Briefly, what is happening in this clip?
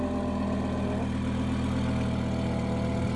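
Twin-turbocharged Lamborghini Huracán's V10 idling steadily through its custom titanium exhaust.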